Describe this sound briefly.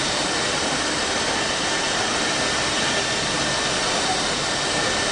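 Multi-spindle CNC router carving a wooden door panel.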